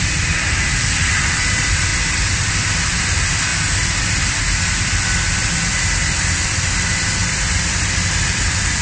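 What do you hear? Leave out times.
Amada ENSIS 3015AJ fiber laser cutting sheet steel: a loud, steady hiss with a low rumble beneath and a few faint steady tones, unchanging as the cutting head works.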